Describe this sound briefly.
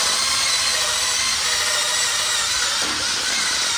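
Electric drill fitted with a sanding disc, sanding floor tile.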